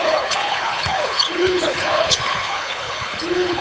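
Basketball court sound: the ball bounces on the hardwood floor a few times, over the voices and murmur of the arena crowd.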